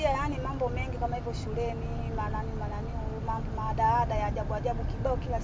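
A woman talking over the steady low rumble of a bus around her.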